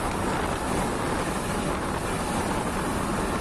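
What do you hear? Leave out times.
Steady vehicle and road noise from driving behind an intercity bus whose engine has been set to a racing tune, with wind on the microphone.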